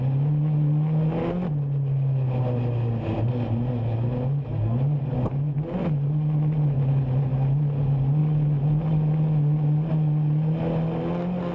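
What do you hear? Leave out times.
Off-road rally buggy's engine heard from inside the cockpit, driven hard on a dirt stage. The engine note climbs and drops again and again with throttle and gear changes, with a few sharp knocks.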